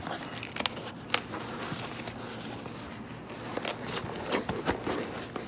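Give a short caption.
Hands opening a cardboard box and unwrapping white paper wrapping: rustling and crinkling with scattered sharp crackles.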